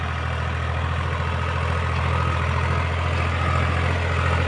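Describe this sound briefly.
YTO X454 tractor's diesel engine running steadily as it pulls a trailing disc harrow, growing steadily louder as the tractor approaches.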